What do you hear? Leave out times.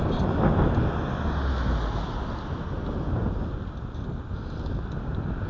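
Skateboard wheels rolling over a concrete sidewalk: a steady rumble that swells and eases, with a few sharp clicks scattered through it.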